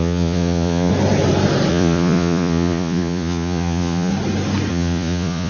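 A steady low hum from a running motor, with a rumble underneath and two even drone tones that hold throughout.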